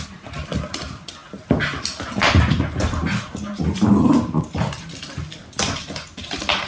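Three dogs, a Westie, a Labradoodle and a fox red Labrador puppy, play-fighting: low growls and whines over scuffling, with sharp clicks and knocks of paws on a hardwood floor.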